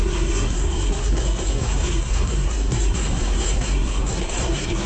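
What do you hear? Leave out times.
AnsaldoBreda driverless metro train running through a tunnel, heard from inside the car: a steady low rumble of wheels on rail with a constant hum.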